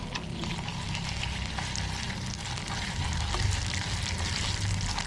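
Chicken pieces sizzling and crackling as they fry in hot oil in a wok, stirred with a metal slotted spoon.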